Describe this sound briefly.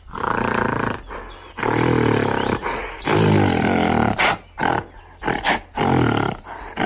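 Gorilla roaring.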